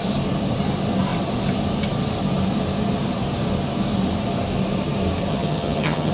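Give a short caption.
Steady bubbling of mutton masala water boiling in a large aluminium pot with soaked rice just added, with a couple of sharp clicks.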